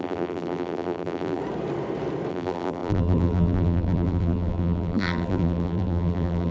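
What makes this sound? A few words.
car interior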